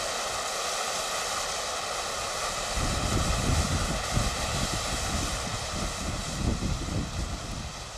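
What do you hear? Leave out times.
Expired, decades-old red pyrotechnic distress hand flare burning with a steady hiss: it still works.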